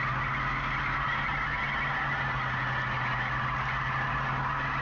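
Boattail Buick Riviera's 455 V8 held steadily at high revs as the rear tires spin on the pavement in a smoky donut, a constant engine drone with tire noise on top.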